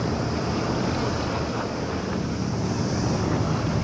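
Steady wind and water noise, with a low, steady drone from a container ship passing close by.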